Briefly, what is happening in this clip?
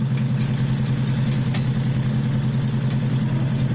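Diesel railcar running at speed, heard from under the carriage: a steady low drone from the underfloor engine and drivetrain, with the wheels clicking and clattering over the rails.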